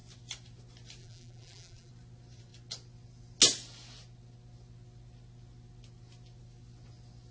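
Steady low hum of a small interview room, with a few faint clicks and one sharp knock about three and a half seconds in.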